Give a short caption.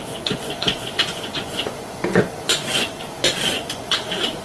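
Rubber brayer roller being inked and rolled over card and paper: a run of short, irregular clicks and ticks.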